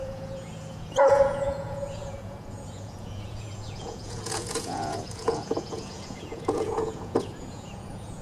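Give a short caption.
Domestic fowl calling.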